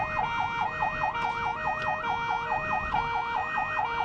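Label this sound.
ambulance siren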